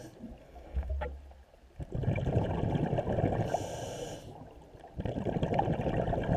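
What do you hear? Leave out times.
Scuba diver breathing through a regulator underwater.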